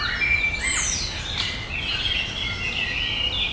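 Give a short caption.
Woodland birdsong: several songbirds singing over one another in short phrases and trills.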